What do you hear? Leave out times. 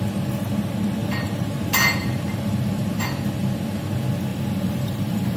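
AeroPress coffee maker being pressed slowly down onto a mug, giving four light clinks and clicks.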